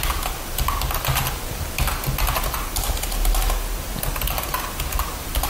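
Computer keyboard being typed on: a faint, irregular run of key clicks as a command is entered.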